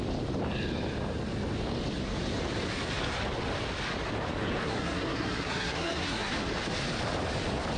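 Wind buffeting the microphone over waves breaking and churning into foam on the rocks just below: a steady, loud rush of noise.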